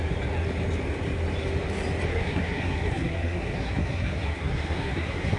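Earthmoving machinery (bulldozers and an excavator) working the reclaimed sand, heard as a steady low engine rumble.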